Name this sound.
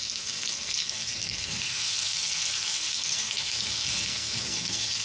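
frying fish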